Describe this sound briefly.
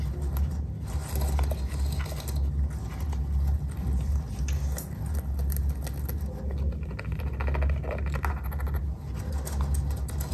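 Long-haired Syrian hamster scratching and clawing at a wall corner: an irregular patter of small scratches and clicks, over a steady low hum.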